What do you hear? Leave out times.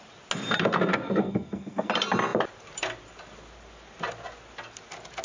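Hand tools working on a rusty steel generator housing: scattered metal clanks and knocks as bolts are undone with a socket wrench and parts are handled.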